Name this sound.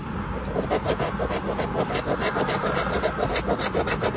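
scratch-off ticket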